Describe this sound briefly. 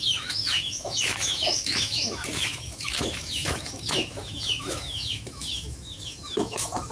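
Birds chirping: many short, high, falling chirps in quick succession, with clucks from chickens and several sharp clicks.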